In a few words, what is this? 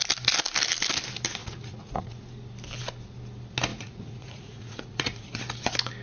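card pack wrapper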